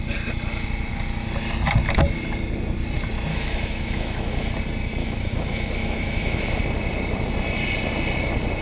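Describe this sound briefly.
Aerial platform's master-stream nozzles flowing water at close range: a steady rushing noise.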